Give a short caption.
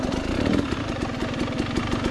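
300cc two-stroke dirt bike engine running at low revs with even, rapid firing pulses.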